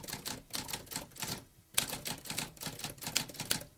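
Typewriter keys clacking in quick runs, with a short pause about halfway through and a sharp strike as the typing resumes.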